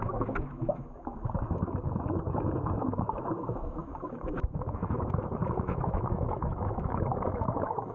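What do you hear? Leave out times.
Muffled underwater rumbling and gurgling picked up by a camera submerged in a river.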